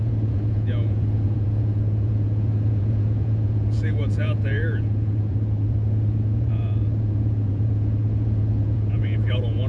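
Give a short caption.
Steady low drone of a semi truck's engine and road noise heard inside the cab while driving, with indistinct voices coming and going over it.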